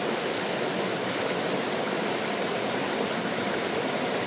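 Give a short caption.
Small mountain stream running steadily over rocks and spilling down a low cascade.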